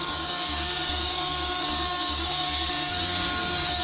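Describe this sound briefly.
Tiny micro RC helicopter's electric motors and rotors whining steadily as it hovers.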